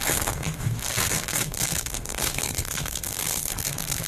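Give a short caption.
Velcro hook-and-loop strips sewn on a terry bath towel being scratched and pulled apart by fingers: an unbroken run of irregular, short crackling rips.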